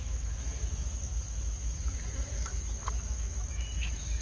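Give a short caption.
Insects' steady high-pitched drone over a low, even rumble.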